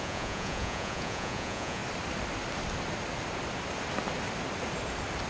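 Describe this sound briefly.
Steady rushing hiss, with a few faint light clicks from the frame poles of a small folding camping chair being put together.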